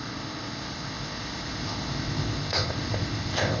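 Two sharp clicks from the front-panel knobs of a Johnson Viking Ranger II tube transmitter as the rotary band switch is turned to the next band, over a steady low hum.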